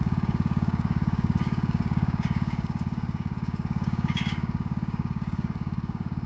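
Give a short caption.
Toro lawn tractor's engine running steadily.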